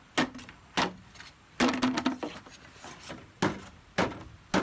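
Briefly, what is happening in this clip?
Bamboo being chopped.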